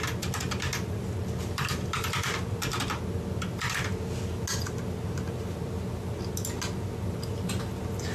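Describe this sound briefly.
Typing on a computer keyboard.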